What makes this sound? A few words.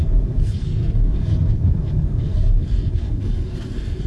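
car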